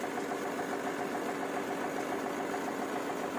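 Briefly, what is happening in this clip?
Homemade model diesel engine running steadily and driving a cardboard mini thresher through a rubber belt: a constant motor hum with a fast, even chugging pulse.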